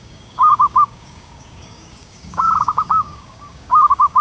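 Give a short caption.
Zebra dove cooing.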